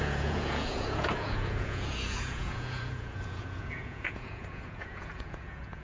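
Two sharp clicks from a Toyota Innova's tailgate latch and rear door being opened, one about a second in and one about four seconds in, over the low hum of the car's idling engine, which fades away.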